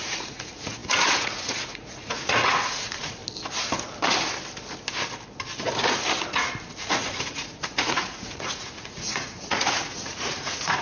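Hands working bread dough on a baking tray lined with a black baking sheet: irregular rustling and crinkling of the sheet, with light knocks against the tray.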